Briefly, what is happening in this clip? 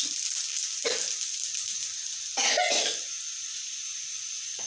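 Ghee sizzling under a lachha paratha frying on a hot iron tawa: a steady high hiss.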